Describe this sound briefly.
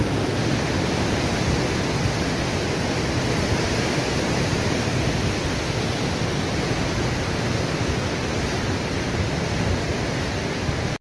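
Pacific surf breaking and washing over shore rocks, a steady rush of waves.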